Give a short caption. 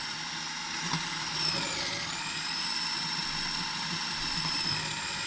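Electric food processor running with its grating disc, shredding halved Japanese quince fruit pushed down its feed tube. The motor starts abruptly and runs steadily.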